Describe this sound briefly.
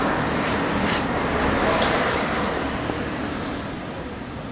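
Road traffic: vehicles passing one after another.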